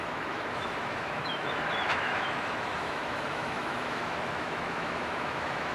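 Steady din of diesel lorries driving off a ferry's stern ramp and across the quay, with one short sharp knock about two seconds in.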